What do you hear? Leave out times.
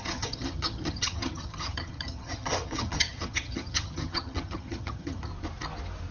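Close-miked eating: wet chewing and lip smacks while eating braised pork belly, choy sum and bean sprouts, with chopsticks clicking on the food and plate. The sounds come as many irregular short clicks and smacks.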